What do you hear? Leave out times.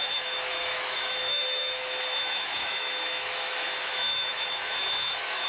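Revlon One-Step blow dryer brush running continuously: a loud, even rush of hot air with a steady high whine.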